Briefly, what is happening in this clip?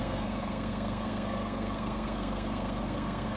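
John Deere 214 garden tractor's single-cylinder Kohler engine running at a steady speed, driving a 37A snow blower attachment that is throwing snow. The engine note holds even throughout.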